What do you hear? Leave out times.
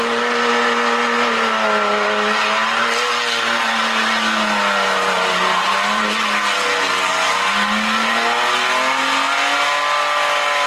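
Custom burnout tow truck's engine held at high revs while its rear tyres spin and squeal through a smoking burnout.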